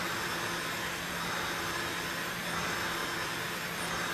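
ShopSabre CNC router facing an acetal (Delrin) sheet with a shear hog cutter: a steady spindle and machine hum with a light cutting noise underneath. The cut is so light that you can barely tell it is cutting, the sign of a good facing pass that throws small, even chips.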